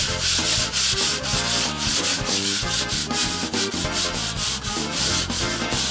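Hand sanding block scraping back and forth over dried drywall joint compound in quick, even strokes, smoothing the edges of a wall patch.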